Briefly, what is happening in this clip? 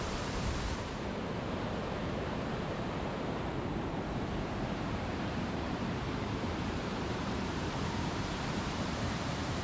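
Stream running high after days of rain: a loud, steady rush of water.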